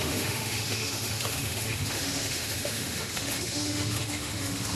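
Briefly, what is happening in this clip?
Spring water running steadily from the spring's outlet, a continuous rush of flowing water.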